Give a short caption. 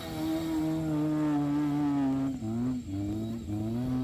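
Maruti Suzuki Gypsy's engine revving hard as it spins donuts in loose sand.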